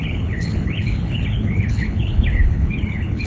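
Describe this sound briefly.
Songbirds chirping.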